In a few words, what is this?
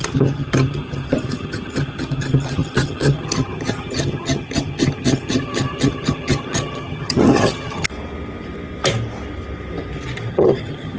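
sandpaper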